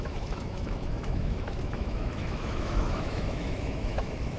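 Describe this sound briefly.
Street traffic: a steady road rumble with vehicles passing close by.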